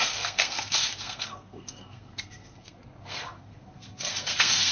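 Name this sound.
aluminium foil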